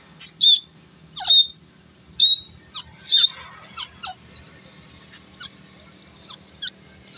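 A francolin (teetar) calling: five loud, sharp notes about a second apart, then it falls quiet while fainter short chirps carry on.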